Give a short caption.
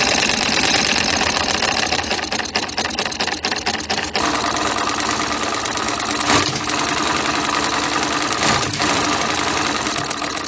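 Lego pneumatic V4 engine running fast on compressed air at about 35 psi (2.4 bar), around 1600 rpm: a rapid, steady rattle of plastic pneumatic cylinders and valves.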